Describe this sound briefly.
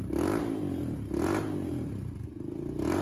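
Kawasaki KLX140RF's single-cylinder four-stroke dirt-bike engine through a titanium exhaust.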